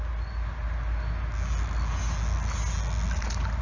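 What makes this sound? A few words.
fish splash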